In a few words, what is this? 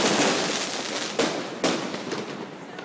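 fireworks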